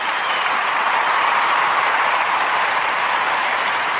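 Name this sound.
applause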